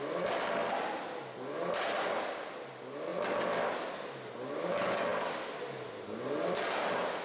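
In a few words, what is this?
car engine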